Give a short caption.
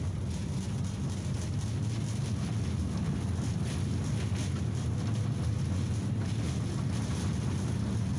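Interior running noise of a 1992 KTM-5M3 (71-605) tram car under way.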